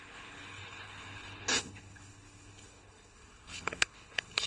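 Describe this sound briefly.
Sharp knocks and bumps as a water heater tank is gripped and moved.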